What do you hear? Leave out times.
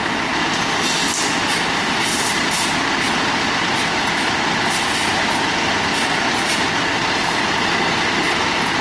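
Volvo FL280 fire engine setting off on an emergency run: its diesel engine runs with a steady rumble.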